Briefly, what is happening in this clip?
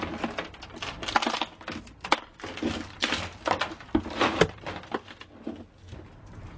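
Crushed dry ice being poured and raked with a scraper across a car's sheet-metal floor pan, which is coated in sound deadening. It makes clattering, crunching scrapes that come in irregular bouts. The dry ice is there to freeze the deadening so it can be chipped off.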